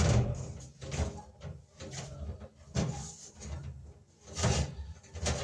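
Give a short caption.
Dumpling dough being kneaded by hand in a metal pot in a stainless steel sink.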